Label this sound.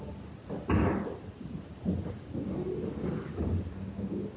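door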